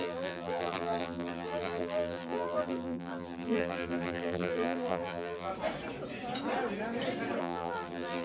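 Busy restaurant ambience: many diners talking at once in English, a dense steady babble of overlapping conversation in a large room. Short clinks of dishes, cutlery or glass come through now and then, the sharpest just before three and a half seconds in.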